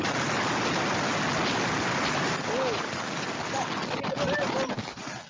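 Really loud static over a video-call participant's microphone: a dense, even hiss with a voice faintly buried in it, dropping away near the end.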